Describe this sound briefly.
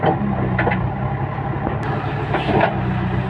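JCB backhoe loader's diesel engine running steadily, heard from the operator's cab, with many sharp knocks and clanks as the backhoe arm and bucket are worked through brush.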